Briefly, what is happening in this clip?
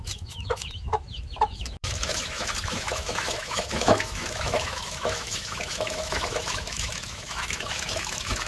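Chicks peeping in short, high, falling chirps while a knife scrapes scales off a fish in quick strokes.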